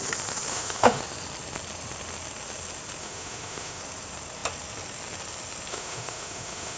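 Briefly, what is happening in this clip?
Ribeye steak sizzling on a cast grill over hot wood coals in a wood-fired oven: a steady hiss with scattered crackles and clicks.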